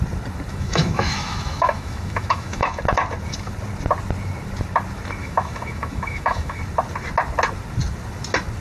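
Ratchet clicking in scattered short strokes, about one or two sharp clicks a second at uneven spacing, as the bolts holding an outboard's lower cowling panel are snugged up.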